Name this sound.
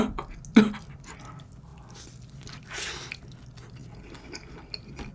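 chewing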